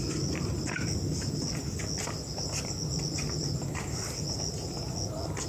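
Insects trilling steadily in a high, even pitch, like crickets, with a few faint clicks, the sharpest about half a second in.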